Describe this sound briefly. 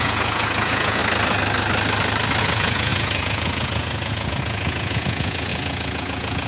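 Mahindra diesel tractor engines running steadily.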